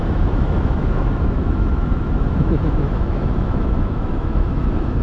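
Honda XRE300 single-cylinder engine running steadily while cruising at around 80 km/h, mixed with wind rush on the helmet-mounted microphone.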